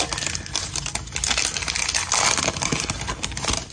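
Foil Panini Prizm trading-card pack being torn open and crinkled by hand: a dense run of sharp crackles that stops shortly before the end.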